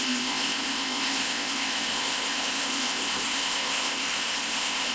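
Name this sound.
blender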